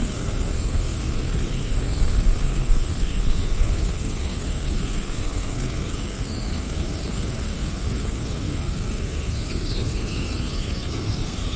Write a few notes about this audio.
former Soviet airfield, MiG fighter jets, bunkers, shelters, Background Listening Post, DDR, insects, birds